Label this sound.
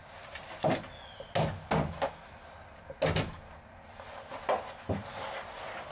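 shotgun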